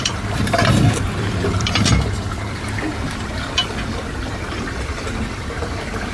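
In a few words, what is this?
metal parts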